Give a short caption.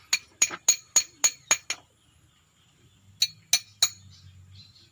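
Small hammer tapping steel against steel, seating a retaining ring in the gland (cylinder head) of a Komatsu PC200 boom cylinder.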